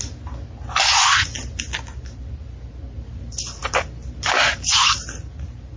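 Pages of a hardcover picture book being turned: several short paper rustles and swishes, with a sharper flick about four and a half seconds in.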